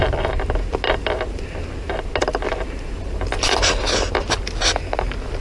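A sharp clunk at the start as a car door is opened, then irregular footsteps and scuffs on gravel and dry leaves.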